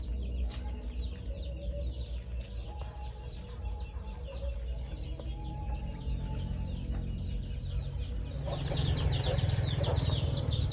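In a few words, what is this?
chicken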